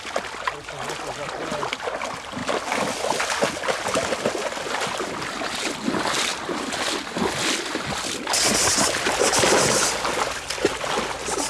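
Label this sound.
water splashing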